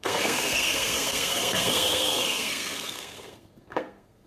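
Electric mini food chopper running, its blade chopping young ginger in a little water into a coarse paste. The high motor whine starts suddenly, holds steady for about two seconds, then falls away as the motor spins down, followed by a single short click.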